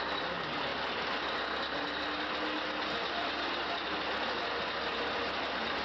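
Scania R620's 16-litre V8 diesel engine running as the truck drives, heard out of the open cab window with steady road and wind noise.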